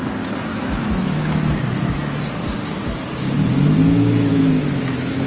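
A motor vehicle's engine driving past, its pitch rising and then falling, loudest about three and a half to four and a half seconds in, over a steady low background hum.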